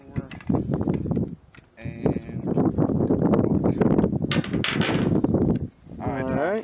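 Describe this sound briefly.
Wind buffeting the microphone in strong low gusts, with scattered sharp clicks and knocks of a hand tool working on the rifle as its barrel is torqued back in.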